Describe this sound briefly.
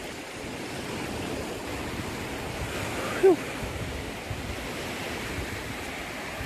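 Small sea waves washing onto the shore, a steady rushing hiss.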